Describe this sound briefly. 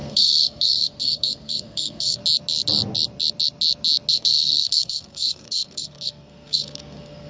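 A cicada giving harsh, high-pitched buzzing squawks in rapid pulses while fingers handle it, the disturbed-insect distress call. There are two bouts.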